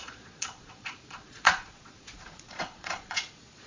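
Light, irregular clicks and taps, about a dozen, the sharpest about one and a half seconds in, from hands working a Myenergi Eddi unit free of its mounting bracket.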